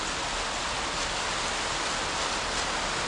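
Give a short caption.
Muddy floodwater rushing across a road in a steady, even wash of noise.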